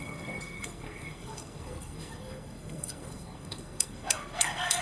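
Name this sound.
knife chopping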